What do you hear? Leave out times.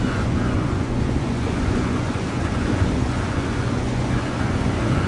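Wind buffeting the microphone over the steady wash of the open sea, a constant noise with no clear engine note.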